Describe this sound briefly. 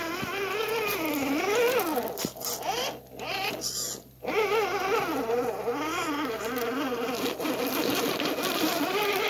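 Electric motor and gear drive of an RC scale crawler (SCX10 II chassis) whining as it climbs rocks, the pitch rising and falling constantly with the throttle.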